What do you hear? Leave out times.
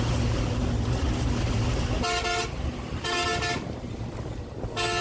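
Bus engine running, heard from inside the cabin.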